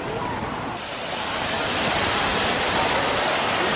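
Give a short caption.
Steady rush of water from a waterfall feature pouring into an outdoor swimming pool.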